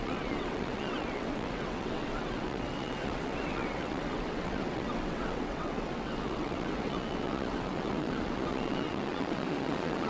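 Shoreline ambience: small waves washing on a rocky shore, with wind, as a steady even rush, and faint short high chirps scattered throughout.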